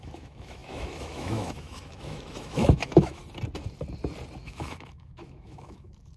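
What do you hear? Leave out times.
Handling noise: rustling and crinkling, broken by scattered knocks and clicks.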